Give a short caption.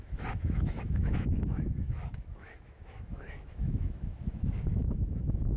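Gloved hands digging and scooping snow, with crunching and scuffing against the camera.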